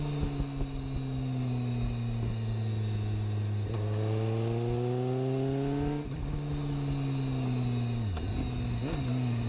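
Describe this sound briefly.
Suzuki GSR750's inline-four engine riding on the open road.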